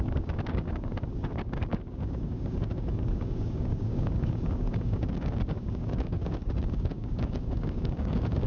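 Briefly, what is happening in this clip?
Wind buffeting the microphone on a motorboat under way, with the steady drone of its engine and the rush of water beneath.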